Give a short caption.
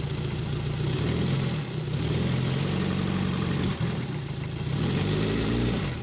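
Renault Dauphine Gordini's rear-mounted four-cylinder engine idling steadily, just started after months of standing.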